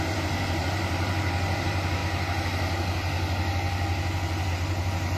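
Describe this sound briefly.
White 2-105 tractor's six-cylinder diesel engine running at a steady speed with a deep, constant drone, under load as it pulls a discbine mower through hay.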